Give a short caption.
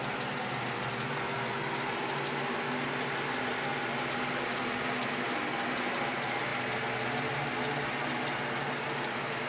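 Steady mechanical hum with a hiss over it, unchanging throughout, like a running motor or appliance.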